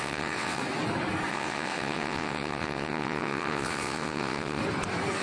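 Green-and-white Mercedes police vans driving past close by: a steady rumble of engines and tyres on the road.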